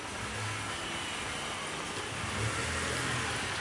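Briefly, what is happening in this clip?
Passing road traffic: cars driving by on a street, a steady wash of tyre and engine noise with low engine hum rising and fading as vehicles pass.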